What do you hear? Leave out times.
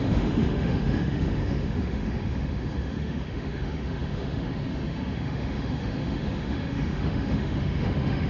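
Empty coal hopper cars of a freight train rolling past close by.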